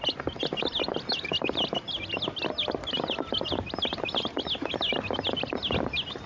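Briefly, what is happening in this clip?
A brood of baby chicks peeping continuously in many short high chirps, over a fast patter of beak taps as they peck feed off a plastic basin.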